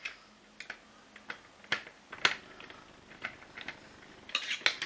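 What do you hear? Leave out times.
Hard plastic parts of a vacuum cleaner floor head and a hand screwdriver clicking and clattering as screws are undone and parts are handled and lifted out.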